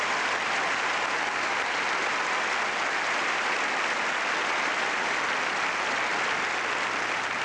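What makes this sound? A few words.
audience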